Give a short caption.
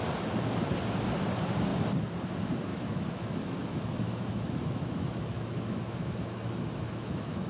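Sea surf washing over and around shoreline rocks: a steady rushing of breaking water.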